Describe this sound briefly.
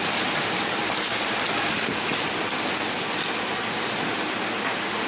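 Plastic lid of a tub of Stikwel wood glue twisted off with a few clicks.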